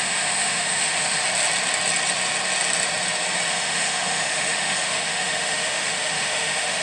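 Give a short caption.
Van de Graaff generator running.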